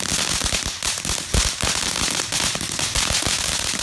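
Ground fountain firework crackling, a dense run of rapid sharp cracks and pops that cuts off abruptly at the very end.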